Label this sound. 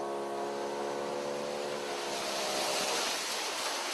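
boat motor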